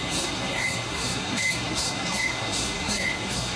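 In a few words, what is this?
cardiac monitor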